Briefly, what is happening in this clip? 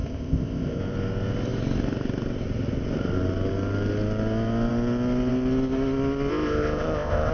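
Benelli 302R's parallel-twin engine heard from the rider's seat, with wind noise.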